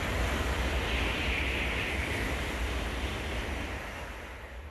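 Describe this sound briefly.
Shinkansen bullet train passing at high speed.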